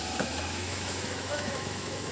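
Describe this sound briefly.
A long wooden masher working masala in a steel pot, making irregular knocks and scraping against the metal. Voices and a low steady hum run behind it.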